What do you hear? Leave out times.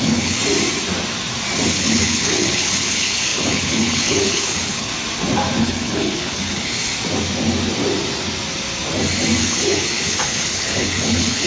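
Paper sheeting machine running: a steady mechanical din with a constant hiss, as paper webs feed over its rollers.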